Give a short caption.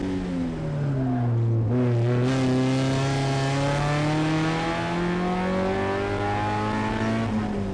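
Spec Miata race car's four-cylinder engine under hard driving, heard from inside the cabin.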